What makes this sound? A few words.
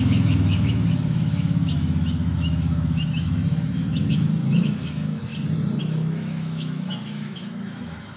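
bulbul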